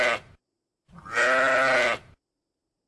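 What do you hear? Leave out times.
Sheep bleating.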